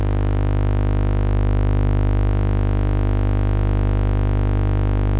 Sound effects > Objects / House appliances
Electromagnetic field recording of a Nespresso machine while making coffee. Electromagnetic Field Capture: Electrovision Telephone Pickup Coil AR71814 Audio Recorder: Zoom H1essential